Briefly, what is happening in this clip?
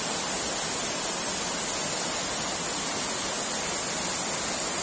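Tall waterfall and the white-water cascade beneath it: a steady, unbroken roar of falling and rushing water.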